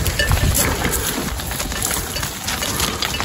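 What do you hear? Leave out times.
A flock of sheep heard faintly, with bells clinking now and then.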